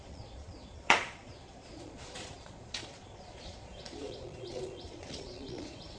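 Small birds chirping over and over, with one sharp clack about a second in and a couple of fainter clicks after it.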